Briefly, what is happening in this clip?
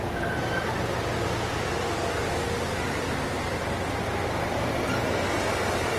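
An Amtrak passenger train's stainless-steel coaches rolling close past, with a broad rush of wheel and air noise over a steady low rumble.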